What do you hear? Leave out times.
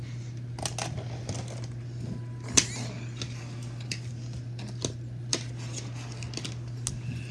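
Plastic toy figures and a toy car being handled and moved by hand: scattered small plastic clicks and knocks.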